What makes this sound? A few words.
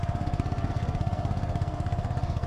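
engine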